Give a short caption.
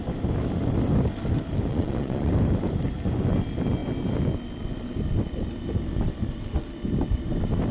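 Riding noise of an 800 W electric scooter moving over brick paving: wind buffeting the microphone and tyre rumble, with a faint high whine from the motor that drifts slowly in pitch.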